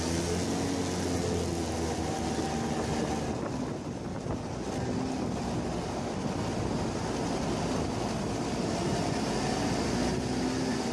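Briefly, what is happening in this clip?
Go-kart engine running as the kart drives along, its pitch rising and falling, with wind rushing over the microphone.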